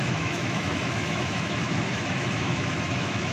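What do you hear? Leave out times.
Steady hiss and rumble of a wok of chicken in spiced sauce simmering over a gas stove burner.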